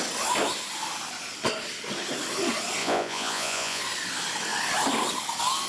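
Radio-controlled monster truck driving hard on a concrete floor: its electric motors whine, rising and falling with the throttle, over a steady hiss of gears and tyres, with a couple of sharp knocks about one and a half and two and a half seconds in.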